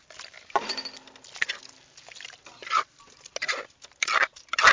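A hand squishing and stirring curry paste into coconut milk in a stainless steel bowl: liquid splashing in irregular bursts, the loudest two near the end, with light clinks against the bowl.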